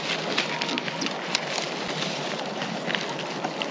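Idaho Pasture pigs chewing and rooting through a pile of dry corn husks and cobs: irregular crackling and crunching over a steady background hiss.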